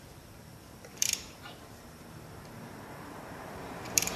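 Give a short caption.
Hand tools working in an engine bay.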